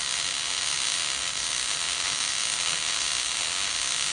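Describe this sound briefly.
MIG welding arc running in one unbroken bead, with a fast, even crackle and sizzle.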